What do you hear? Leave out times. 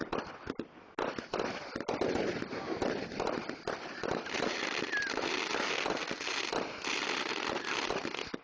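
Fireworks going off in a rapid barrage.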